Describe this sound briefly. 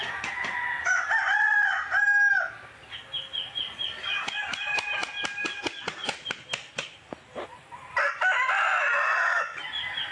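Chickens calling throughout: roosters crowing again and again, with hens clucking, including a run of quick clucks.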